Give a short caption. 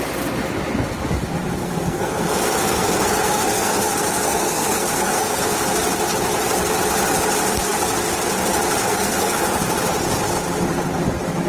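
Landini Vision 105 tractor's diesel engine running steadily while it pulls and drives an İrtem 1200-litre fertilizer spreader, spreading fertilizer across a field.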